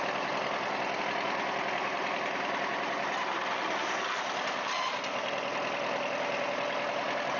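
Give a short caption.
Tractor engine idling steadily.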